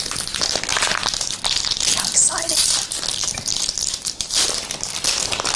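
Foil trading-card pack wrapper being torn open and crumpled by hand, a continuous crinkling crackle full of sharp little ticks.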